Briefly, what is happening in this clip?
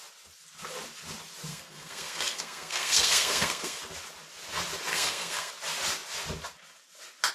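Climbing gear being handled: rustling, scraping, clicks and knocks.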